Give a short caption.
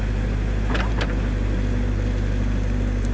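New Holland mini excavator's diesel engine running steadily.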